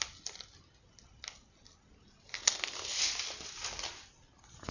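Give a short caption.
Plastic packets of diamond-painting drills crinkling as they are handled and turned over, in three bouts of rustling with a few sharp clicks.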